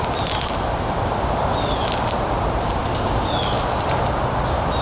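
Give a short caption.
Steady low outdoor background hum.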